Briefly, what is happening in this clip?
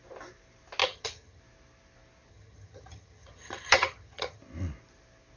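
Scattered light clicks as the stitch-selector dial of a Riccar BL3800 household sewing machine is turned to a new stitch.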